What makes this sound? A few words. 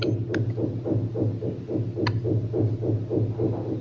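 hum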